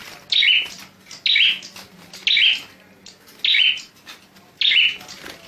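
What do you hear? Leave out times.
A small songbird singing at close range.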